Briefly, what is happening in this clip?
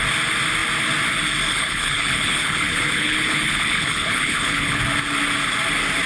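Ski-Doo MXZ 600 X-RS snowmobile's two-stroke engine running under way.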